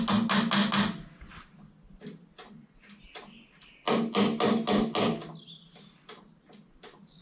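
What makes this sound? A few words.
tractor engine parts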